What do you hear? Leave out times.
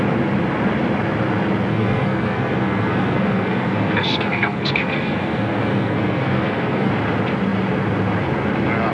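Steady, even drone of a WW2 bomber's piston engines, a low hum with a slight pulsing beat.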